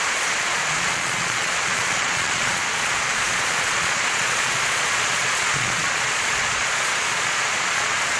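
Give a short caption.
Heavy tropical downpour falling steadily on wet pavement and roofs, a dense unbroken hiss of rain.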